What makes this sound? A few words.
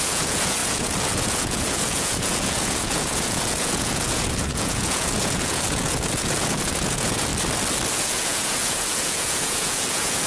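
wind noise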